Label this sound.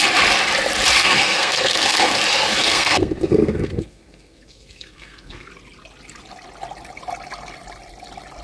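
running water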